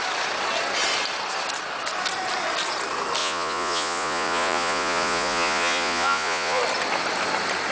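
Street ambience: indistinct voices over a steady wash of outdoor noise, with a low vehicle engine hum that swells a little past the middle and then fades.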